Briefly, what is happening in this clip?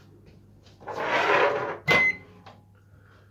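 Microwave oven running with a low hum that stops.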